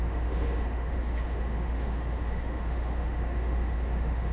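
Steady low hum and hiss of background room noise, with two brief soft hisses right at the start and a few faint clicks.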